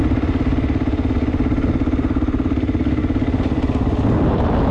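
Single-cylinder Honda XR dual-sport motorcycle engine running at steady riding speed, with a fast, even pulse.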